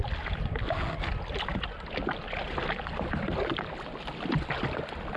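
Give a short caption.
Water lapping and slapping against the hull of a drifting jet ski.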